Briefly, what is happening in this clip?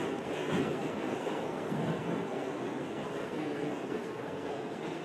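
Subway train running, heard from inside the car: a steady rumble and rail noise throughout.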